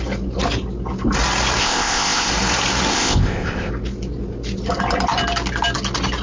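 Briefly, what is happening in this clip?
Kitchen tap running as hands are rinsed under it at the sink.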